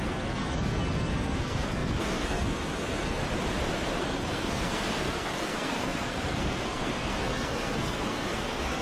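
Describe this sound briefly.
Steady rush of surf and breaking waves in rough inlet water, with wind buffeting the microphone.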